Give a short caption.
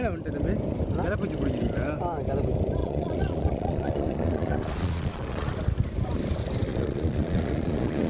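Loud, steady rushing of wind on the microphone mixed with breaking surf. A steady hum sits under it for most of the first two-thirds, and faint voices come in later.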